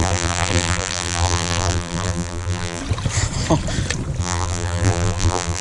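A hooked rainbow trout splashing and thrashing at the water's surface close by, in repeated short splashes over a steady low rumble.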